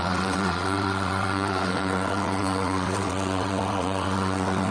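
EGO Power+ 21-inch cordless electric self-propelled lawn mower running steadily as it is pushed over grass: an even motor-and-blade hum that holds one pitch throughout.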